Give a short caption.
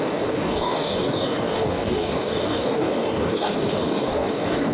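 Railroad cars' steel wheels running steadily on the rails with a continuous rumble, the wheel flanges squealing in high, on-and-off tones throughout.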